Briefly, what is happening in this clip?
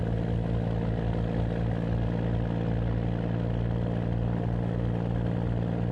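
Fishing boat's engine running steadily, a loud low drone heard from on deck.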